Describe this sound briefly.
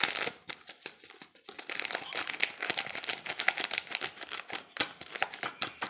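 A spoon clinking and scraping in a ceramic mug, with a packet crinkling, as instant coffee and powdered milk are spooned in and stirred.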